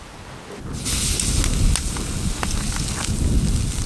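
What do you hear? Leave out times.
Steak sizzling on a hot grill plate over an open wood fire, a steady hiss with sharp pops and crackles.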